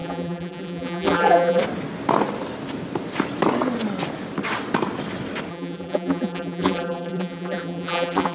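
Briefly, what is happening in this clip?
Tennis rally on a clay court.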